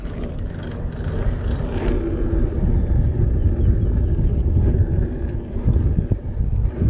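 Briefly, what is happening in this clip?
BMX bike rolling over hard ground, a steady low rumble from the tyres.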